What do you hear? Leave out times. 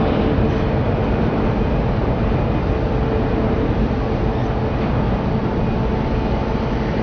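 Large ro-ro passenger ferry Pride of Rotterdam's engines and onboard machinery running at the berth: a steady low rumble with a hum of a few steady tones.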